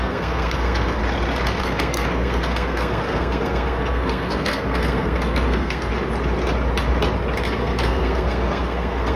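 Electric model train running on its track: a steady mechanical whir over a low hum, with irregular clicks and rattles.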